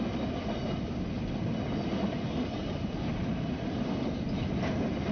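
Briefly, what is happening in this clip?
Diesel-hauled freight train of bulk hopper wagons rolling slowly past at close range: a steady rumble of wheels on rail, with a few sharp clicks as wheels cross rail joints later on.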